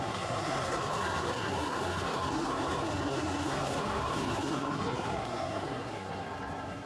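Diesel locomotive pushing a wedge snowplow through deep snow drifts: a steady low engine drone under a rush of noise, with a high steady whine that drops in pitch about four and a half seconds in.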